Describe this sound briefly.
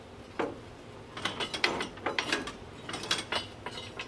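Old metal car parts clanking, knocking and scraping against each other as a leaning pile of steering wheels and rusty rods is shifted and rummaged through.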